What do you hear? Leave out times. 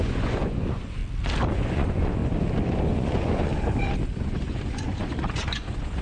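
Mountain bike ridden fast down a dirt trail, heard through a GoPro: wind rushes over the microphone while the tyres roll on the dirt and the bike rattles, with many sharp knocks over bumps.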